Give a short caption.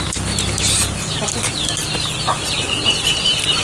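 Chickens clucking, over a continuous rapid high-pitched trill and a low steady hum.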